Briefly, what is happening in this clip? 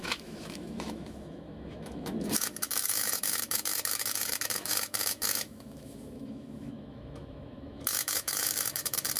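Draper gasless flux-cored MIG welder on its lowest setting, arc-welding a steel repair panel: two runs of crackling, spitting arc.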